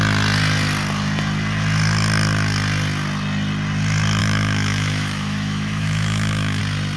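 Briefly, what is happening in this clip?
ATV engine revving up and down while spinning donuts in snow.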